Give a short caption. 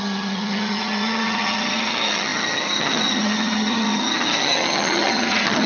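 Diesel pickup truck spinning donuts at high, held revs with its tyres spinning, a high whine riding over the engine note.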